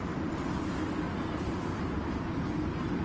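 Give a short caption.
MTR M-Train electric multiple unit running along the track, heard from inside the passenger car: a loud, steady rumble of wheels on rail and running gear.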